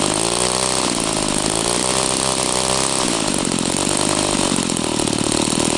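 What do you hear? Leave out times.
Small air-cooled engine on a homemade machine running steadily.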